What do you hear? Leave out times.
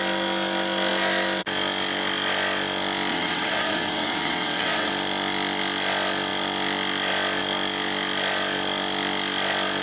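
Air-compressor motor running steadily with an even hum.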